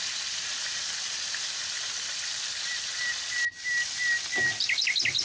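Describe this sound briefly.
Pieces of lamb frying in oil in a pan, a steady sizzle, with a wooden spatula knocking and scraping against the pan now and then. Birds chirp in short rapid trills several times.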